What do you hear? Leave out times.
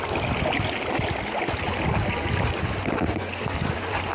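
Steady rush of a small stream, with a low rumble and irregular thumps and rustles of footsteps through grass.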